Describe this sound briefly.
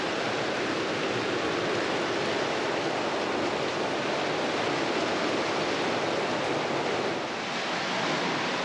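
Storm wind and rough sea around a sailing catamaran.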